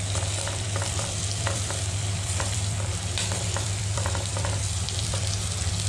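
Marinated chicken pieces sizzling in a nonstick frying pan, with scattered small crackles and pops as butter is dabbed onto them and melts. A steady low hum runs underneath.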